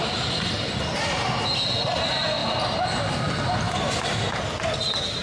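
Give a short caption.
Basketball being dribbled and sneakers squeaking on a hardwood court, with players and spectators calling out, all echoing in a large gym.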